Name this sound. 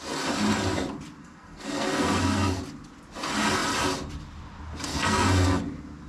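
band sawmill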